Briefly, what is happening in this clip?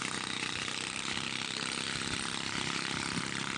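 A small engine running steadily, its pitch drifting slightly, over a steady hiss.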